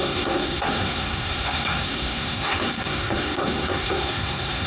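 Sabudana cutlets shallow-frying in oil in a frying pan: a soft, steady sizzle with scattered small pops and light clicks as a spatula lifts the cutlets out.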